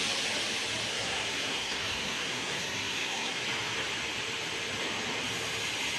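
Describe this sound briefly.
Sawmill saw and machinery running while merbau timber is cut and fed along a steel roller table: a steady loud mechanical noise with a constant hum.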